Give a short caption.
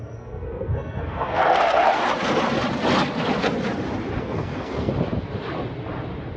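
F-16 fighter jets flying past overhead in two passes.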